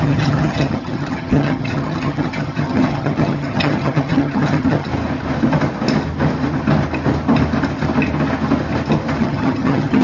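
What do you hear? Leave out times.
Beko WTK104121W front-loading washing machine in its main wash: the drum motor hums steadily as the drum turns, with water sloshing and wet laundry tumbling and dropping inside.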